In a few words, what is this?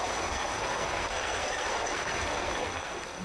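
stream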